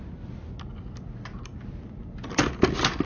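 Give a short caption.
Small hard objects being handled on a wooden workbench: a few separate clicks.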